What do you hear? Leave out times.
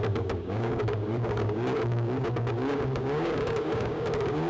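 2017 Volkswagen Golf GTI (MK7) turbocharged four-cylinder revved and held up through a Corsa Performance cat-back exhaust, the note loud and wavering, with a rapid crackle of pops throughout from the sport-mode pops-and-bangs tune.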